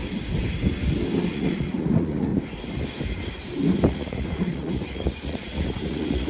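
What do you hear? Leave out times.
Sydney Trains double-deck electric train running past over curved track and points, a steady low rumble with high-pitched wheel squeal that comes and goes again and again.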